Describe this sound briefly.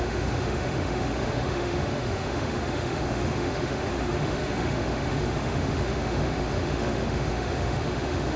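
Egg incubator's fans and machinery running: a steady low hum and fan noise with a faint constant tone.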